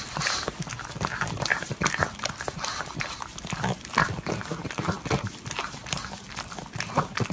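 Pug licking a lollipop-style chew treat on a stick: a faint, irregular run of small licking clicks, several a second.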